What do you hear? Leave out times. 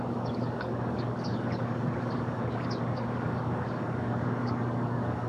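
Small birds chirping again and again, short high notes, over a steady low machine hum and distant city traffic noise.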